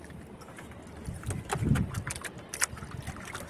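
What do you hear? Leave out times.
Sea water lapping and splashing against the side of a small wooden outrigger boat as a hand reaches in and works the trap line.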